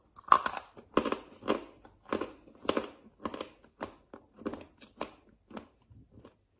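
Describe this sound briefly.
Close-miked crunching and chewing of a lump of eating chalk: repeated crisp crunches from bites and chewing.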